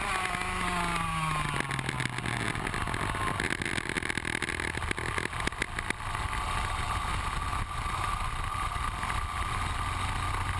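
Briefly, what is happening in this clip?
Rotax Max 125 two-stroke kart engine heard close up from onboard the kart at speed, its pitch climbing on the straights and falling off as it slows for corners.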